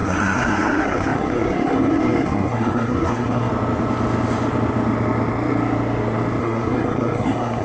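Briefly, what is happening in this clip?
Yamaha TW200's single-cylinder four-stroke engine running steadily at a cruise while the motorcycle is ridden, heard from the rider's helmet-height camera.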